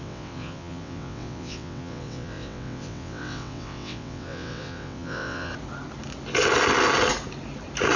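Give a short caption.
A person eating noodles from a ceramic bowl with chopsticks, close to the microphone.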